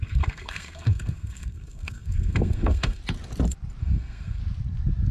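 Sharp knocks and rattles of a striped bass being landed and unhooked on a bass boat's deck, loudest about two and a half to three and a half seconds in, over a steady low rumble.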